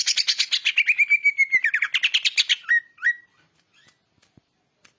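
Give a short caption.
Cucak ijo (green leafbird) singing.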